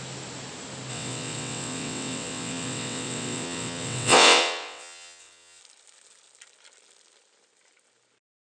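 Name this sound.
pistol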